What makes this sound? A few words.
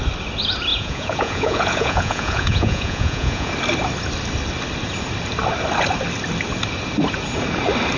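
canoe paddling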